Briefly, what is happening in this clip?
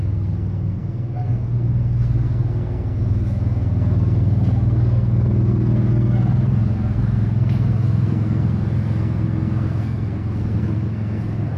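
N gauge model railway running: a steady low hum of the small locomotive motors and wheels on the track.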